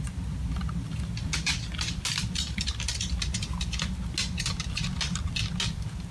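Fingers rummaging through dry, fibrous substrate in a plastic tub: a scatter of small, irregular clicks and crackles, with nails now and then tapping the plastic.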